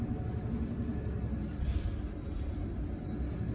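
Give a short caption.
Cabin sound of a 2018 Nova Bus LFS hybrid-electric city bus under way: a steady low rumble from its series-hybrid drive (BAE HybriDrive electric motor, Cummins B6.7 diesel generator engine) and the road, with a faint steady hum.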